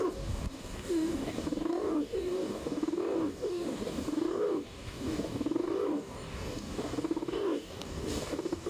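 Domestic pigeons cooing: a run of low, repeated coos that rise and fall in pitch, about one a second.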